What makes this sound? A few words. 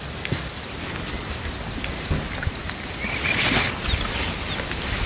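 elephant foraging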